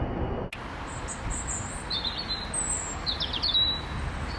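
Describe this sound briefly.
Small songbirds chirping in short high calls and trills over steady outdoor background noise.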